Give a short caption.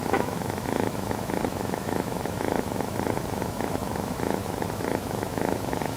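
A 12-week-old Ragdoll kitten purring steadily while being stroked, the purr pulsing in a regular rhythm.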